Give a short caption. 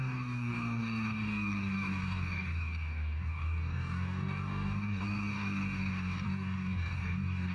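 190cc pit bike engine at racing revs, heard close up from a camera mounted on the bike. The engine note climbs on the straights and falls back for the corners several times.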